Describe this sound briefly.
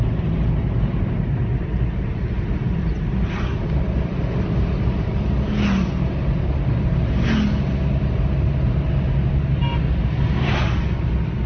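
Steady low rumble of a car's engine and tyres on asphalt, heard from inside the cabin.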